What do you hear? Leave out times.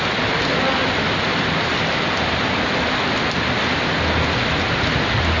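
Heavy rain falling steadily, an even, unbroken hiss of countless drops.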